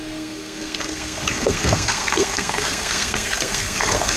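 Kayak being paddled: the paddle blades dip and splash in the water. Several sharp knocks and splashes come from a little over a third of the way in.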